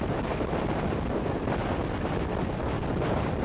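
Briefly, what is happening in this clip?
Wind rushing over the microphone from an open window of a moving passenger train, mixed with the train's running noise on the track; a loud, steady rush with no break.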